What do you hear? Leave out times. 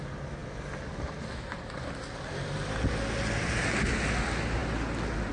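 A vehicle passing.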